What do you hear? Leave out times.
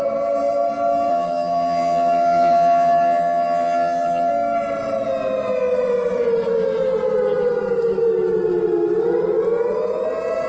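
Air-raid-style siren sounding as a scramble alarm.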